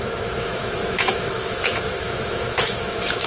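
Computer keyboard keys pressed one at a time, about six sharp, irregularly spaced clicks, the last few quicker together, as the mill's axis is jogged in small steps. A faint steady hum runs underneath.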